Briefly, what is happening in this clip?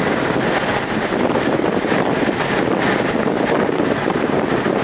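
Steady rush of wind through an open car window, mixed with the road noise of the car driving along.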